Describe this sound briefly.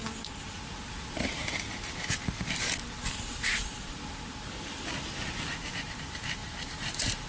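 A wide semicircular carving gouge pushed by hand through a strip of wood, scraping as it cuts, with sharp clicks as the chips break free.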